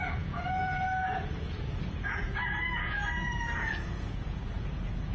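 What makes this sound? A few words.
rooster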